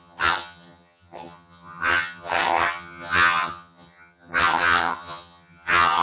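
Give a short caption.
A pug barking over and over, a dozen or so sharp barks in uneven bunches with short gaps between, the dog worked up at a vacuum cleaner.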